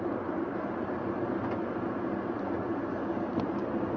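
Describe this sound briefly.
Engine and road noise of a moving vehicle, heard from inside it.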